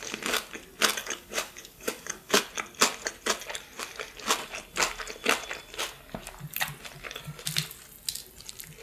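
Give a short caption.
Close-miked eating of cheese-topped waffle fry pizza: crunchy bites and chewing, heard as many irregular crisp clicks, with a few short low hums from the mouth.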